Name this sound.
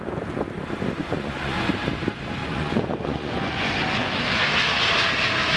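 jet airliner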